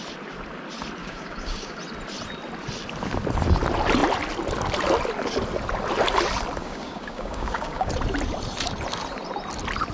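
Creek water running steadily, with a knock a little under four seconds in followed by a few seconds of close splashing and sloshing in the water.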